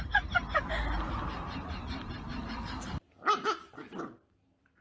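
A dog's quick run of yips over a noisy background, cut off suddenly about three seconds in, followed by two or three short, pitch-bending whining howls from a Siberian husky.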